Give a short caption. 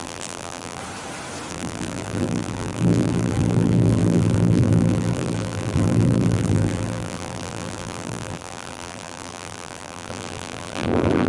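Heavy rain falling steadily, with thunder.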